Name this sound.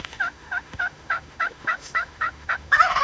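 turkey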